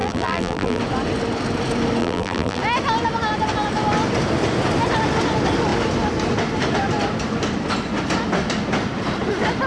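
Bangladesh Railway diesel locomotive hauling a passenger train past: a steady engine hum, with the wheels clacking over rail joints, the clacks coming thicker in the second half as the coaches roll by.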